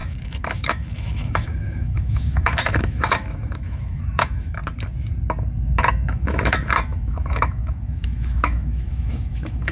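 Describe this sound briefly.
Irregular metallic clicks and clinks of a socket and flex-head breaker bar turning a loosened, staked axle hub nut off its threads, some clicks coming in quick clusters.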